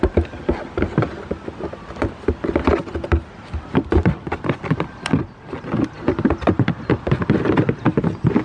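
Goat hooves clattering and knocking on hollow plastic tubs as two small goats shift about and jostle on them: quick, irregular taps and knocks.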